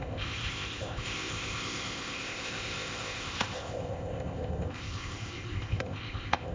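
Huina RC excavator's electric drives and gearing whirring steadily as the boom lifts and the arm folds in, with a couple of short clicks.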